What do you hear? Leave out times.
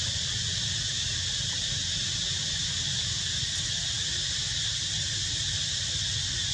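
A steady, high-pitched insect chorus that does not change, over a low, steady rumble.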